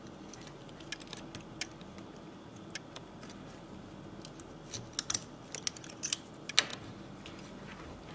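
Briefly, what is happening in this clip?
Scattered sharp clicks and scrapes of a steel pocket-knife tool prying a circuit board out of a snap-fit plastic housing.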